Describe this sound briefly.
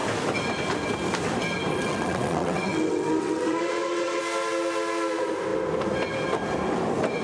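JS class 2-8-2 steam locomotive No. 8419 blowing its multi-tone chime whistle in long blasts.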